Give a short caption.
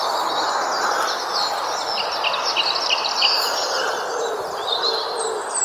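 Small wild birds singing and calling, many short high chirping phrases one after another, over a steady background hiss of ambient noise.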